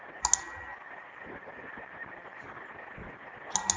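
Computer mouse double-clicking twice, once about half a second in and again near the end, each a pair of sharp clicks in quick succession, over a faint steady hum.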